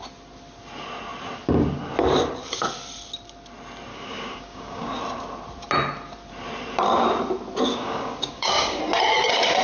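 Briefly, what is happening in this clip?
Black peppercorns being crushed in a mortar with a pestle.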